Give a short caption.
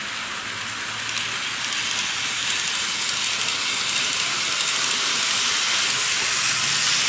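N-gauge model trains running on plastic viaduct track.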